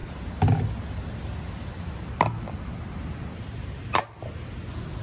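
Three sharp knocks about two seconds apart, of camping gear being handled and set down, over a steady background hiss.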